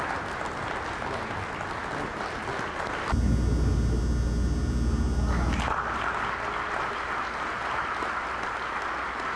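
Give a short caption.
Crowd applauding steadily in a gym, with hand claps blending into an even patter.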